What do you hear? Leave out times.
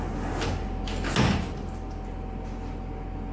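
A single sharp knock.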